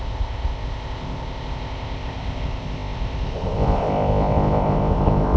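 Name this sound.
wind noise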